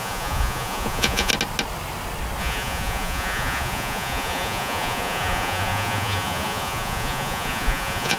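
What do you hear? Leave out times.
Sparse light clicks and ticks from fishing tackle being handled as a hook is rebaited, some single and some in quick little clusters, over a steady low rumble of wind on the microphone.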